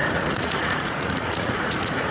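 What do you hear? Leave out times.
Mountain bike tyres rolling over an icy, crusted-snow path.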